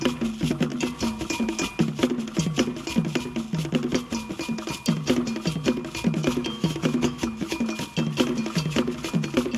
Stadium St, Ho, Ghana - The big annual Framers Festival 2004 - feat. Kekele Dance Group
the grand finale of the farmers festival with drinks and snacks for everyone and a performance of the wonderfull Kekele Dance Group